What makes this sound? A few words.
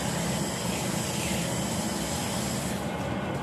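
tap water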